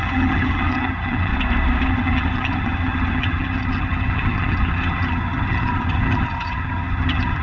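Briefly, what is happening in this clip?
Engine of a small off-road vehicle running steadily while it drives slowly along a bumpy dirt track.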